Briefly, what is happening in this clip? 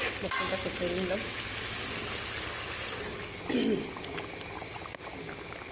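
Food frying and sizzling in oil in a metal karahi while a metal spatula stirs and scrapes it, with scattered clicks and knocks of the spatula against the pan.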